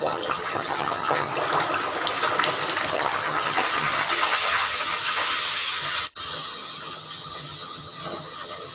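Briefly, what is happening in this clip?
Puri deep-frying in hot oil in a kadhai.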